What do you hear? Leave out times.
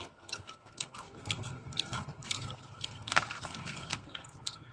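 People chewing crunchy packaged snacks (potato chips, Kurkure and Mad Angles), a faint, irregular run of short crunches.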